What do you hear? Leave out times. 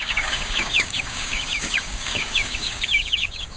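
Flock of chickens chirping continuously: many short, high, falling notes overlapping one another.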